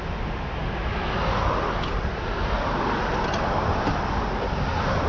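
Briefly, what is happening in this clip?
Wind rushing over a bicycle-mounted GoPro's microphone as it rides along, with car traffic swelling and fading as it passes on the road alongside.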